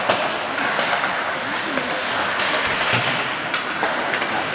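Ice hockey rink sound during play: a steady scraping hiss of skate blades on the ice, a few sharp clacks of sticks and puck, and voices calling out.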